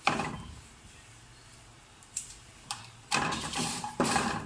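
Wooden spatula stirring whole dried red chillies around a non-stick frying pan as they dry-roast: dry rattling and scraping strokes, once just after the start and twice near the end.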